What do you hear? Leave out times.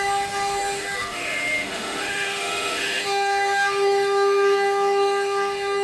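High-speed spindle of a five-axis CNC trimming machine whining steadily as it cuts the edge of a vacuum-formed plastic shell, the tone swelling louder over several cutting passes.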